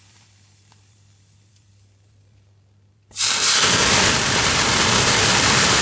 steam long
Recording of water poured on stove. Sustained steam. Recorded mono with a Neumann KM84.
stove, white-noise, sauna, noise, Steam